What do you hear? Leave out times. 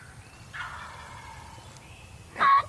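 Turkey yelps.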